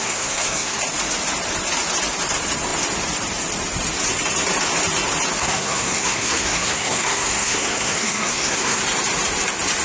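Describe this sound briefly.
Heavy rain falling steadily in a downpour, an even hiss.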